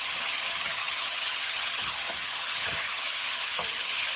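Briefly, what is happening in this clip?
Seasoned chicken pieces sizzling in hot oil in a frying pan as they are stir-fried, turned with a metal spatula, with a few light scrapes of the spatula against the pan.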